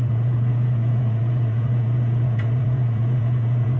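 Steady low hum with an even background hiss, and one faint tick about two and a half seconds in.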